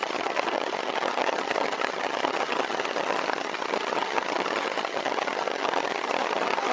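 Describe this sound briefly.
Heavy rain falling steadily on grass and leafy plants, an even hiss of many drops with no let-up.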